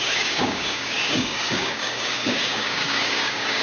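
Electric RC race trucks running on the track: a steady hiss of brushless motors and tyres, with a few dull knocks scattered through it.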